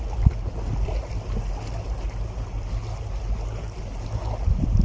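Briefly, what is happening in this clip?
Small sea waves lapping and washing over shoreline rocks, a steady wash with a low rumble underneath and a few soft thumps.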